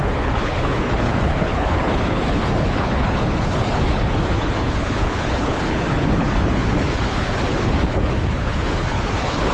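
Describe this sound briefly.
Whitewater river rapids rushing around an inflatable raft: a steady, loud, unbroken wash of churning water.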